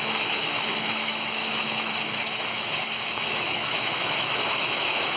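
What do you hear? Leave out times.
Heavy rain pouring steadily, a dense, even hiss of a downpour.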